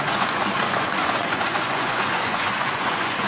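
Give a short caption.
Märklin H0 model train, a Ludmilla diesel with its wagons, running on metal M-track.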